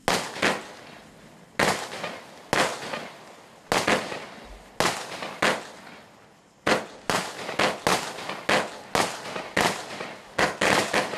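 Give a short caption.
Lesli Boa Constrictor 66-shot firework cake firing.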